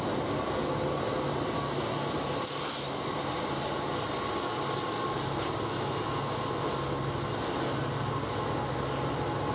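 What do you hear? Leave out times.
Norfolk Southern diesel-electric locomotives passing, their engines running with a loud, steady low drone and a faint steady whine above it.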